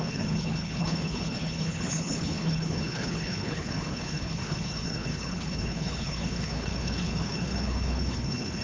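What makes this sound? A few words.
ambient noise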